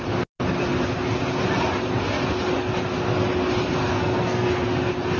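Steady running noise of a moving passenger vehicle heard from inside the cabin, with a steady droning hum throughout. The sound cuts out completely for a moment about half a second in.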